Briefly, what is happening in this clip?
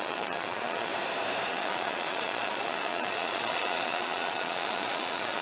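Steady jet aircraft noise from the parked airliner: an even roar with a faint, constant whine through it.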